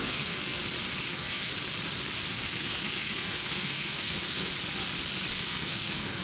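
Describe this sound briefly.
Hurricane ultralight aircraft in flight: its engine and propeller running steadily at cruise power, mixed with a loud, steady rush of wind past the open cockpit.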